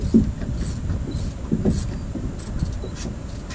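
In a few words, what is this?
boat hull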